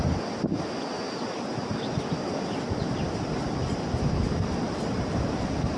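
Wood campfire burning with small scattered crackles over a steady rush of river water and a steady high drone. One sharp thump a little under a second in is the loudest sound.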